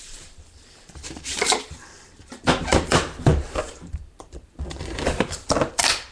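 Hands handling a freshly unwrapped trading-card box: crinkling plastic shrink-wrap, then scattered rustles, taps and a few sharp knocks as the box is set on a table and fingers work along its lid.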